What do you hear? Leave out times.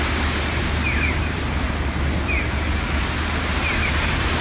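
Outdoor ambience of a snowy street: a steady hiss over a low rumble.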